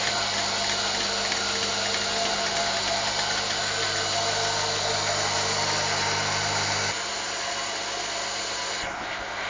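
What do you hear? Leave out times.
Four-bucket milking machine's vacuum pump unit running: a steady mechanical hum under a loud hiss of air.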